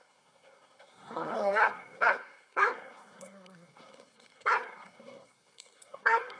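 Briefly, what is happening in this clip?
Weimaraners at rough play.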